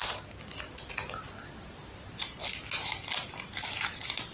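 Clear plastic packaging sleeve crinkling and rustling as it is handled, in short crackles: a burst at the start, then a quick run of them through the second half.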